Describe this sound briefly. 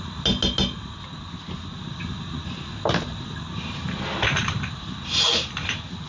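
Kitchen items knocking and clinking while a pot of stew is seasoned on a gas stove.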